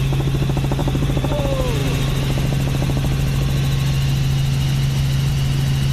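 Helicopter in flight heard from inside the cabin: a loud, steady low drone of engine and rotor.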